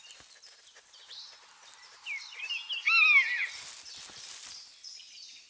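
Common buzzard giving a few short arched mewing calls about two and a half seconds in, over a background of small birds chirping.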